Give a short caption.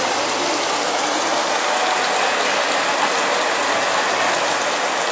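Torrential tropical rain pouring steadily, a dense even hiss.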